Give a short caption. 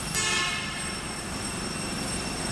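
Steady outdoor background noise with faint, steady high thin tones.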